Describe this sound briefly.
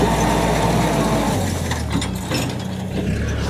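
Kubota L5018 tractor's diesel engine running steadily under load while it drags a disc plough through the soil, with a dense mechanical clatter over the engine note.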